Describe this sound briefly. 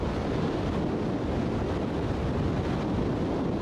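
Steady rush of wind buffeting the microphone, mixed with tyre and road noise from a car travelling at speed on a highway.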